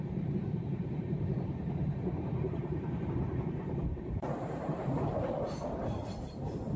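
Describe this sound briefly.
Passenger train coaches running at speed, heard from an open door: a steady rumble of wheels on the track with a clickety-clack over the rail joints.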